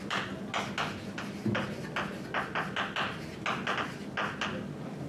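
Chalk writing on a blackboard: a quick, irregular run of short taps and scratches, one for each stroke of the letters.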